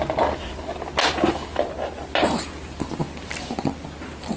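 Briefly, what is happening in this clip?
A kitten playing with a wooden wand toy on a hard floor: scattered faint scuffles, clicks and taps of paws, claws and the stick against the floor.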